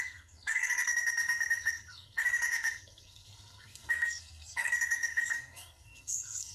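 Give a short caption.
Sumatran laughingthrush (poksay jambul Sumatera) calling.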